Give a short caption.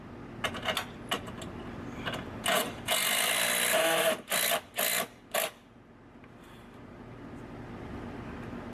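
Cordless drill run overhead.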